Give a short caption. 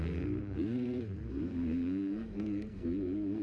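Onboard sound of a motocross bike's engine racing round a dirt track, the pitch rising and falling over and over as the rider works the throttle through the gears. Occasional sharp knocks and clatter cut in.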